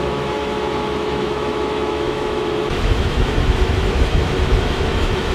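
Homemade butane jet engine fed by an electric leaf blower, running with its exhaust pipe removed: a steady blower whine over a low combustion rumble. About two and a half seconds in, the low rumble grows much louder and the whine fades under it.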